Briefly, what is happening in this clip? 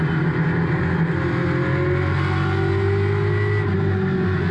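Race car engine heard from inside its caged cockpit at racing speed.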